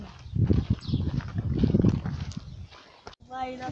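Low rumbling buffeting on the microphone of a handheld phone carried at walking pace, with faint voices behind it. Near the end it cuts off suddenly and a child's voice comes in.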